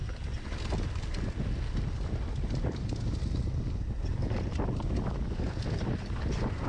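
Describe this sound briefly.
Heavy wind buffeting on the camera microphone of a mountain bike riding fast down a trail, with frequent rattles and knocks from the bike over rough ground.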